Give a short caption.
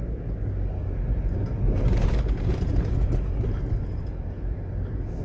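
Steady low rumble of road and engine noise from a car driving on a highway.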